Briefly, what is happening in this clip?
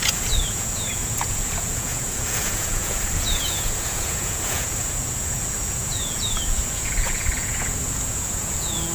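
Steady high-pitched insect drone.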